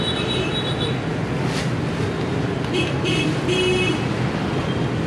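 Steady road traffic noise with vehicle horns: one horn held for about a second at the start, then a few short toots around two and a half to three and a half seconds in.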